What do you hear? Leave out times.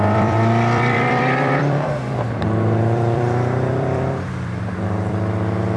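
Modified car engines accelerating hard away one after another, each revving up through the gears with the pitch climbing and dropping back at every upshift.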